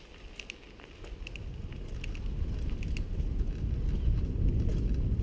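Bicycle rolling along a dirt trail: light scattered clicks and rattles from the tyres and bike, then a low rumble of tyre and wind noise that builds from about one and a half seconds in as the bike picks up speed.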